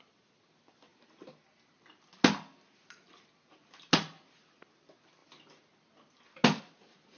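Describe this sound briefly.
Partly filled plastic water bottles flipped one after another and landing on a bed cover.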